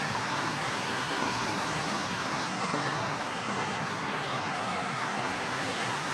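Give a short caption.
Steady rush of distant road traffic, with a few faint, short, high bird chirps.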